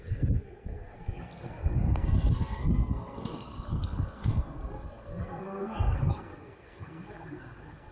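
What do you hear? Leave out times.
Outdoor ambience.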